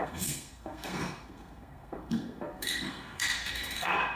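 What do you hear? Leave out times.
Metal screw lid being worked off a glass mason jar.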